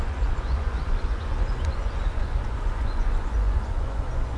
all the mornings of the ... - feb 20 2013 wed
Maribor, Slovenia, 20 February 2013, ~08:00